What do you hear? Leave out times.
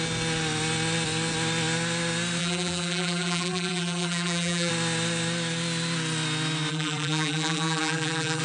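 Ching Yee CY50 mini cultivator's 43cc engine running hard as its four-row rotary tines churn uncultivated soil.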